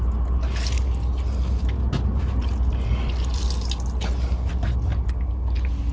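Chopped cabbage squeezed by hand over a plastic colander: faint, scattered drips of its pressed-out water and soft rustles of the pieces.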